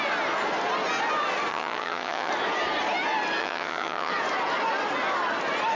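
Hubbub of many young children's voices chattering at once, a steady crowd of overlapping high voices with no single speaker standing out.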